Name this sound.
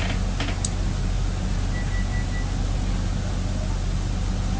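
clicks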